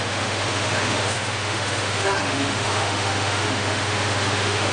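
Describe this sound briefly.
Steady rush of water churning into a large aquarium holding tank, with a low steady hum from the tank's pumps underneath.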